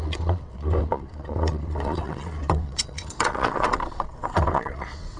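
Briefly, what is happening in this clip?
Scattered metal clinks and scrapes as a grapnel anchor, its chain and the anchor-retrieval ring are handled on a boat's deck, over a steady rushing noise.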